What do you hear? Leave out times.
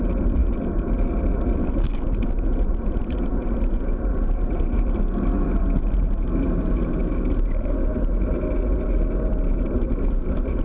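Steady wind rushing over a bicycle-mounted camera's microphone on a fast downhill run, mixed with the tyre rolling on asphalt.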